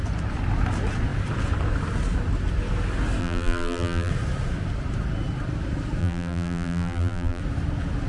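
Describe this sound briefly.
Street ambience: a steady low rumble of cars and motorbikes on the beachfront road, swelling several times as vehicles pass, with people's voices in the background.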